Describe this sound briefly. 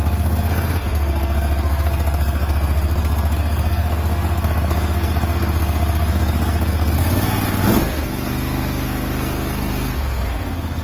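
Briggs & Stratton Vanguard 23 HP V-twin engine in a John Deere 318 lawn tractor, freshly repowered, running on its first startup. Its speed changes several times with the throttle, with two brief louder surges.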